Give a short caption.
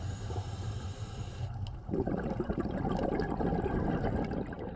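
Scuba breathing through a regulator underwater.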